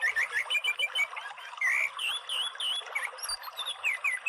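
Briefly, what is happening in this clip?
Orange-headed thrush singing over a steady sound of running water.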